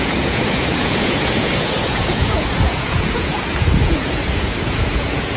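Flowing water making a steady, even rush, with irregular low rumbles.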